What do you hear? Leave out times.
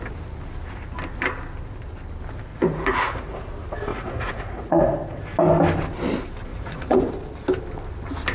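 Socket wrench and extension bar working the mounting bolts of a hydraulic vibration motor on a steel roller frame: scattered metallic clicks, taps and clinks of tool on bolt and housing.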